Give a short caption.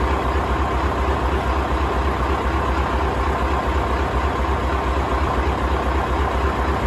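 Scania LBS141's V8 diesel engine idling steadily, a low, even rumble that never changes.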